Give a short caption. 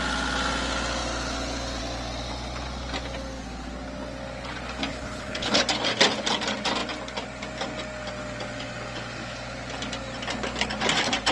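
Kubota KX161-3α mini excavator's diesel engine running steadily, with occasional clanks and rattles.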